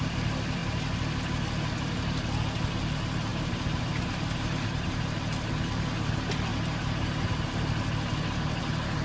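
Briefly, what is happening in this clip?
Concrete mixer truck's diesel engine idling steadily, a constant low hum with a faint steady tone above it.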